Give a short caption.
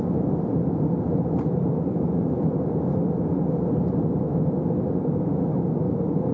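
Steady cabin noise of an Airbus A321 in flight, heard from a window seat over the wing: engine and airflow noise, an even rumble mostly low to mid in pitch.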